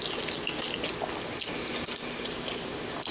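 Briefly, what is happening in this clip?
Close-miked biting and chewing of crispy fried chicken dipped in sauce.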